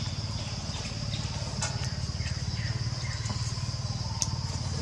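Motorcycle engine idling steadily, a low, rapidly pulsing rumble, with a steady high-pitched buzz over it and a couple of faint clicks.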